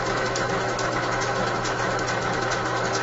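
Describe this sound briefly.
Belt drive of a Brown & Sharpe No. 2 surface grinder running steadily, its motor and pulleys giving a constant hum with fast, even ticking over it.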